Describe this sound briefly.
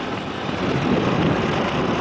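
Motorbike engine running under way with heavy wind rushing over the microphone.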